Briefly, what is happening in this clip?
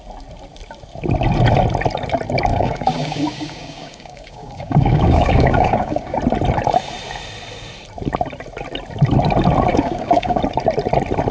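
Scuba breathing through a regulator underwater: a short high hiss of inhalation.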